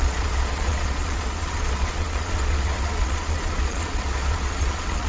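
A Ford 400 cubic-inch V8 idling steadily, a low, even running sound.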